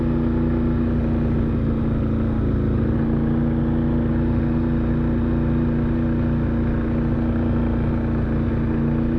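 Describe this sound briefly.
ATV engine running at a steady cruising speed.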